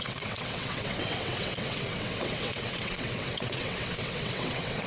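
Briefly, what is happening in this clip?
Batata vadas (besan-battered potato balls) deep-frying in hot oil in a small pan: a steady sizzle with frequent crackles and pops.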